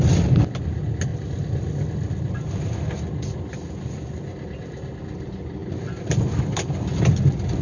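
Car running at low speed on a rough dirt road, heard from inside the cabin: a low engine and tyre rumble, louder at the start and again near the end, with a few short knocks.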